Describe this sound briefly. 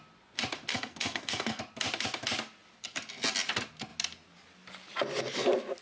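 Freshly serviced Olivetti Lettera 32 manual portable typewriter being typed on: quick runs of key strikes in several bursts, with short pauses between them, as a line of text is typed out.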